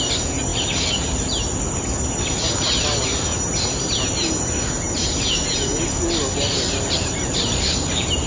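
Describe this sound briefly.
Tropical forest ambience: a steady high-pitched insect drone, with many short, falling bird chirps repeating throughout over a low background rumble.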